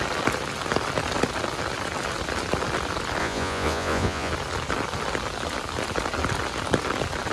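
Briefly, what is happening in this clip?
Steady rain falling on open water: a dense, even hiss of drops hitting the surface, with scattered sharper ticks of individual drops landing close by.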